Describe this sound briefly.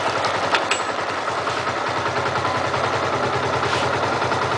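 Yamaha FZ16's single-cylinder engine running at highway speed, mixed with steady wind and road noise.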